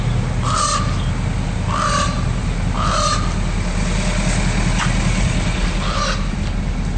Soundscapes > Nature
Raven on Main Street
A loquacious raven perched on the bed of an idling pick-up truck parked at the corner of Main and Front Streets in Whitehorse, Yukon. Recorded in mono on an iPhone Xr on October 1, 2025.